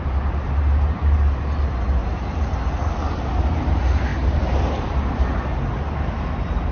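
Outdoor city street ambience: a steady low rumble, with a broader wash of traffic-like noise swelling around the middle.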